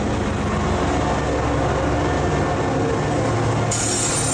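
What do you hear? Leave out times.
Freight train passing close by: a steady low rumble of rolling rail cars.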